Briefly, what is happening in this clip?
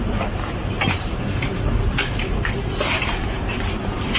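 Metal shopping trolley rattling and clinking as it is pushed along, with many scattered small clicks and knocks.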